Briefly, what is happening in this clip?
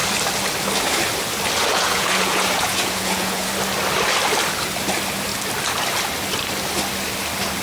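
Small lake waves lapping and splashing in a slow, uneven rhythm, with a few sharper splashes.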